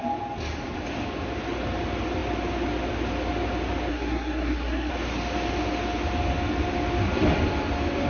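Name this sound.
subway train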